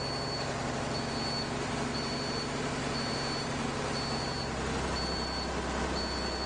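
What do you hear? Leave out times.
Cummins 6BT turbo diesel idling just after a cold start from winter storage.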